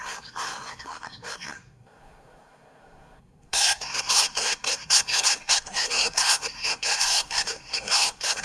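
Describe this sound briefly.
Life Alert LTE pendant's built-in speaker on a call still waiting to be answered: a faint steady tone with a few clicks.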